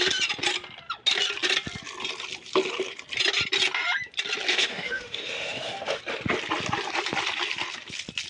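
Water gushing from the spout of a cast-iron hand pump and splashing onto a concrete slab as the handle is worked, surging unevenly, with occasional sharp knocks.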